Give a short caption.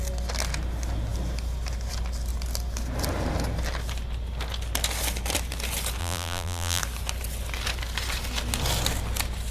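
Pattern paper rustling and crinkling as taped paper pattern strips are handled and pulled up off a large sheet.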